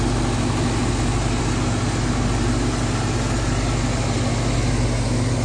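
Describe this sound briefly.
Belarus tractor's diesel engine running steadily under load as it drives a wheat thresher.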